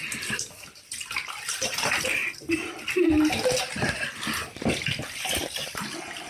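Shallow bathwater splashing and sloshing as hands scrub a wet puppy in a bathtub, in irregular splashes. Two short vocal sounds cut in, one near the start and a louder one about three seconds in.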